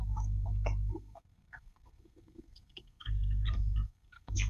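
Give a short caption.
Close-miked chewing and mouth sounds of someone eating rice and salted fish by hand, with many small sharp clicks and crackles. A steady low hum starts and stops several times underneath.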